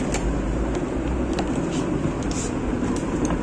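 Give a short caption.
Hard plastic toy parts clicking and knocking together as they are handled, irregular sharp clicks over a steady background hum.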